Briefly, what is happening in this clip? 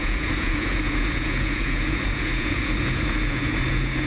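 Loud, steady wind rush over the camera on the wing of a Pegasus XL microlight trike gliding in to land with its Rotax 447 engine off, with a deep rumble underneath.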